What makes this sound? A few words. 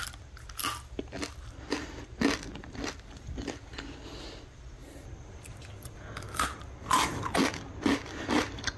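crunching food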